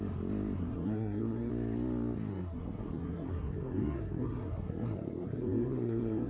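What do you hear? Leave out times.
Dirt bike engine being ridden, its revs rising and falling over and over.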